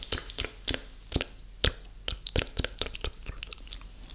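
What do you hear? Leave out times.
Close-up wet mouth sounds right at the microphone.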